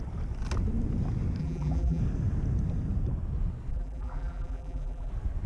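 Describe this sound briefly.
Wind buffeting the camera microphone as a heavy low rumble, with water lapping and small splashes against the board.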